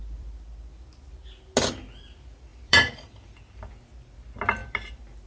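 Sharp metallic clinks of a utensil striking a stainless steel pot, four or five strikes about a second apart, starting about one and a half seconds in.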